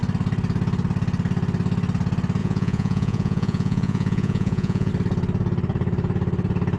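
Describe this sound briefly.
Motorized outrigger boat's engine running steadily at cruising speed, a loud, even drone with a fast firing pulse.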